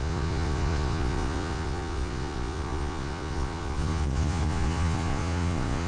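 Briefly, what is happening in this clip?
Homemade mini excavator's engine and hydraulic pump running steadily, its note changing several times as the boom, arm and bucket are worked, with a few brief clicks.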